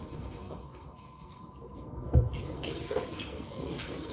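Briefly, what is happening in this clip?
A kitchen tap running into the sink.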